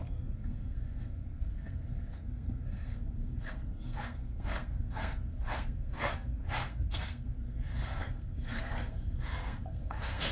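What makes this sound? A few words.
grooming brush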